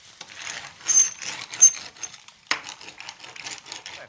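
Ribbed metal pencil roller turning on its spindle and rolling over resin-wet fibreglass mat to consolidate it, a fast ticking rattle with a few sharper clicks and a couple of short high squeaks.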